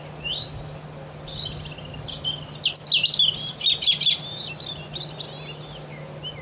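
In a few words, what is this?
songbird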